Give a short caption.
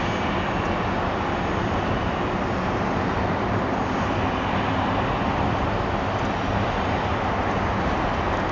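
Jet engines of a Boeing 737-800 airliner running on the ground, a steady, even rush of engine noise with no change in level.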